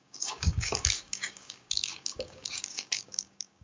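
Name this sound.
packaging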